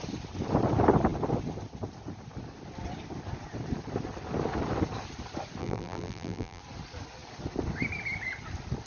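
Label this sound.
wind noise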